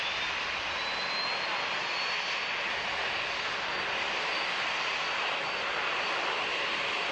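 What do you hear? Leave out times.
Airplane engines running with a steady broad rush of noise.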